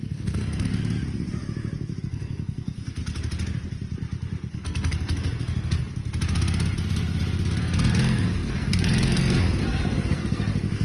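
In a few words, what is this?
lawnmower engine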